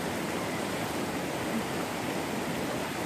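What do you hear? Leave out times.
Steady rush of a small creek spilling over rocks in a low cascade.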